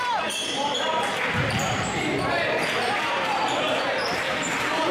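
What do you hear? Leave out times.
A basketball being dribbled on a hardwood gym floor amid constant indistinct spectator chatter and calls in a large echoing gym.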